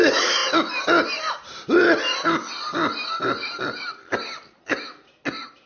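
A man's coughing fit: a rapid run of harsh coughs for about four seconds, then three single coughs spaced out near the end.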